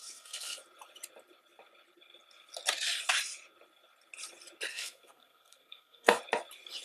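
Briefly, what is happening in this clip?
Pages of a thick hardcover photo book being turned by hand.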